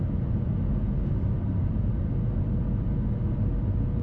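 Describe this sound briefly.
Steady cabin noise of an Airbus A320 in flight, heard from a window seat over the wing: a deep, even rumble of engines and rushing air, with a few faint steady engine tones above it.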